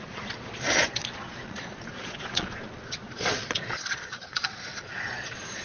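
People eating a meal, with chewing and biting sounds, scattered light clicks and rustles, and two louder rustling bursts, one about a second in and one near the middle.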